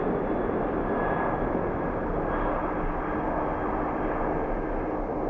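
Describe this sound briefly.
Boeing 747-400's four jet engines at takeoff thrust through the takeoff roll, rotation and liftoff: a loud, steady rush of jet noise with faint whining tones above it.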